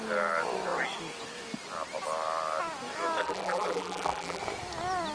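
Lion cubs mewing and squealing in a string of short, wavering calls as they jostle to suckle from the lioness, with a low rumble near the end.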